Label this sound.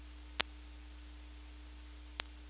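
electrical hum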